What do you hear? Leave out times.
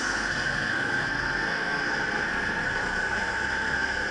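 Go-kart running at racing pace, with a steady high-pitched whine that hardly changes in pitch.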